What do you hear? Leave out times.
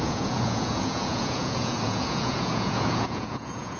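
City bus engines running at a stop, over steady road traffic.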